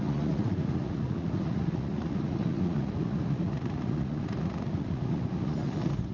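Cabin noise of an Airbus A320 landing: a steady, low roar of the jet engines and rushing air heard from inside the cabin, with no clear change in level.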